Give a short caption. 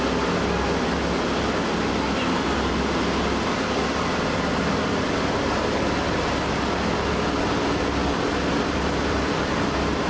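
B-17 bomber's Wright R-1820 Cyclone radial engines running, a loud steady drone with a low throbbing rumble heard from inside the fuselage.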